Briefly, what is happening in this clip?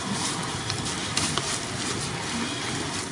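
Outdoor forest ambience: a steady hiss with scattered faint crackles and clicks, as of dry leaf litter being stirred.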